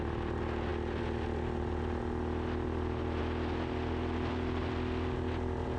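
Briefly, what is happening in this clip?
A 420 cc minibike's single-cylinder engine revs up unevenly as the bike pulls away and picks up speed.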